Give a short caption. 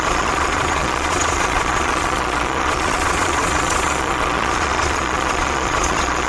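Steady, unvarying engine drone of a miniature DIY tractor running as it tows a cultivator.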